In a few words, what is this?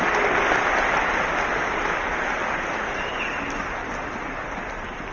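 crowd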